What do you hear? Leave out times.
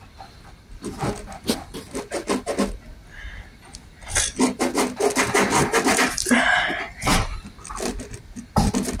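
Felt-tip Sharpie marker scribbling and shading on a sheet of paper: runs of quick back-and-forth strokes.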